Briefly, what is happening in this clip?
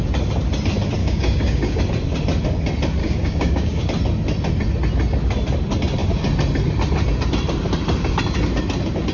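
Freight cars of a mixed freight train, covered hoppers and tank cars, rolling past at close range: a steady rumble of steel wheels on rail, with clicking as the wheels cross rail joints.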